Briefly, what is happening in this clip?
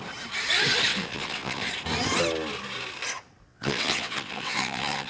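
Radio-controlled monster truck driving hard on a dirt track: its motor and drivetrain whine, rising and falling in pitch with each throttle burst, with the noise of tyres on dirt. There are a few short, quieter pauses between runs at the throttle.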